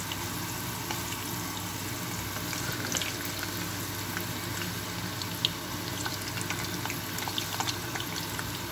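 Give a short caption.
Potato fries deep-frying in a pot of hot oil: a steady bubbling sizzle with scattered crackling pops, over a steady low hum.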